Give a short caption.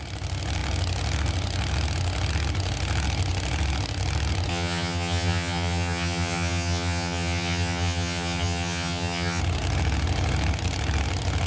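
Two vintage drag-racing cars' engines idling loudly at the starting line with a steady low rumble.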